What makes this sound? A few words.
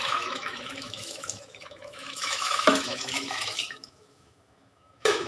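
pouring liquid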